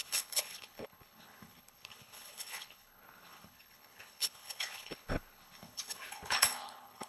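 Cardstock being folded and burnished along its score lines: soft, scattered rubbing and sliding strokes of paper under hand and bone folder, with one brief louder sound near the end.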